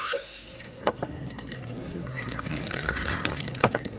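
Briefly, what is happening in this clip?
Glasses clinking with a few small sharp knocks.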